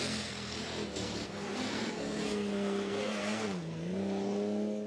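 Jeep Cherokee XJ tough truck's engine running hard under throttle across a dirt course, its pitch dipping briefly near four seconds in and climbing back. A rush of noise rides over the engine in the first second or so.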